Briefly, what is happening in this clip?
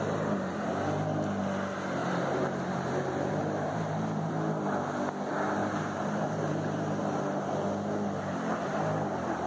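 Jet ski engine running at speed, its pitch rising and falling with the throttle, over the rush of spray and wind as the craft skims across the water.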